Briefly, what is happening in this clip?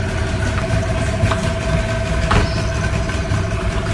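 Small boat motor running steadily at low speed, a low rumble with a steady hum on top, starting after a moment of silence.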